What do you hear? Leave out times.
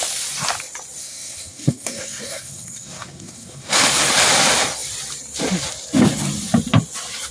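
Threshed rice grain poured from a bucket into a woven sack.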